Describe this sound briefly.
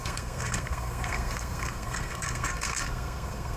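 Scattered light clicks and small scrapes of a screwdriver loosening the screws that hold a cellular communicator module onto an alarm panel's circuit board, over a low steady hum.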